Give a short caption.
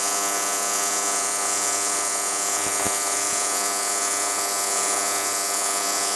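AC TIG welding arc on aluminium plate, a steady loud electrical buzz at the 100 Hz AC frequency set on the TIG200 AC/DC welder.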